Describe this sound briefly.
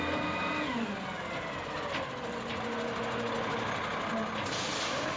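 Front-loading garbage truck's diesel engine slowing as the truck pulls up.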